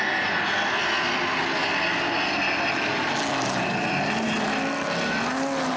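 Several stock car engines running hard together as a pack races through a turn on a dirt oval, their pitches rising and falling as the cars pass.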